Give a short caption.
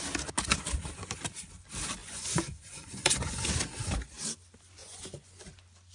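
A ferret scrambling around on carpet and in and out of cardboard boxes during its frantic after-bath run, with irregular scuffling, rustling and knocks against the cardboard.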